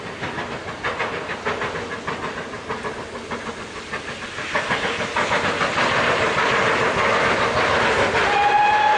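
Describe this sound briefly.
Two steam locomotives double-heading, BR Standard 9F 2-10-0 No. 92212 leading and Black 5 No. 44767 behind, blatting hard as they work a train away, their exhaust beats getting louder as they near.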